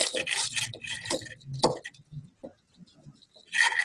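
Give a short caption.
Ribbon rustling and rubbing against a spray bottle as it is wound and tied around the bottle's neck.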